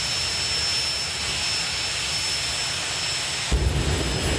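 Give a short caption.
Jet engines of jet-powered drag cars running in a flame-out show: a loud, continuous roar with a steady high turbine whine.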